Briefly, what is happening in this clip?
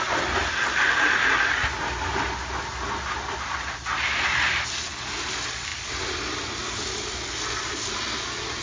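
Garden hose spray nozzle on its jet setting, a steady stream of water spraying and splashing against the aluminum side of a trailer, rinsing off cleaner and grime; the spray briefly falters a few times.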